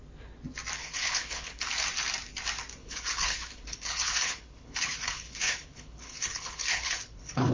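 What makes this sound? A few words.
Rubik's cube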